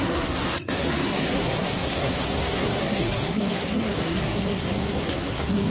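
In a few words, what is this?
waterfall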